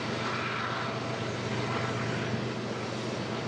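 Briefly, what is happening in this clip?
Two GE diesel locomotives hauling a CN intermodal freight train past, a steady low engine drone over the rumble of wheels on rail.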